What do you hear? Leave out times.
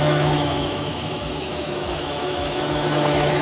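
Vacuum cleaner running steadily over thick pile carpet.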